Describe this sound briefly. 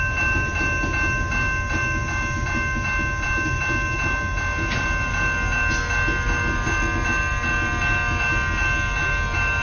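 A grade-crossing bell rings steadily while a slow freight train carrying a loaded Schnabel heavy-load car rolls past with a low rumble from its wheels.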